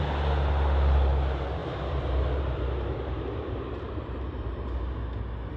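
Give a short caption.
C-130 Hercules four-engine turboprop at takeoff power, a deep steady drone with propeller and engine noise.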